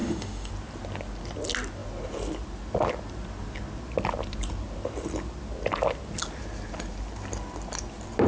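Close-miked mouth sounds of a person chewing soft red velvet cake with whipped cream: scattered wet smacks and clicks, with a few louder sharp knocks near the end.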